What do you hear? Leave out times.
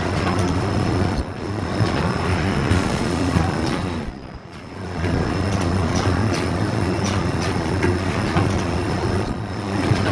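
Automatic film-cutting machine running: a steady hum with scattered clicks and knocks that eases off briefly a few times.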